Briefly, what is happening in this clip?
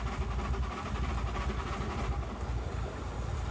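2-foot gauge park train running along its track, heard from on board: a steady rumble of wheels and running gear.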